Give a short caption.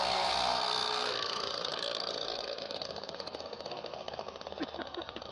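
Small engine fitted to a bicycle starting abruptly and running, its pitch rising and falling as it is revved several times.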